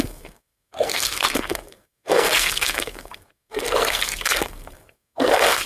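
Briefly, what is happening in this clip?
Water splashing, recorded as Foley.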